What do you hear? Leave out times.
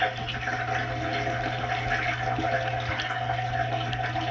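KitchenAid KDTM604 dishwasher mid-cycle: a pump motor hums steadily while water churns in the sump with no spray.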